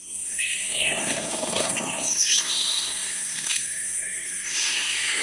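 Produced jungle soundscape of bird calls and chirps over a steady hiss, fading in at the start.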